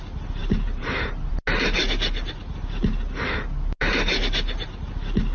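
A cat sniffing at a sock-covered foot: quick breathy sniffs with small clicks and one short sharp sound falling in pitch, the same couple of seconds of sniffing repeated three times.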